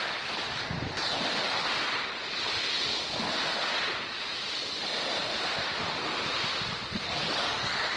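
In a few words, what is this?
sea waves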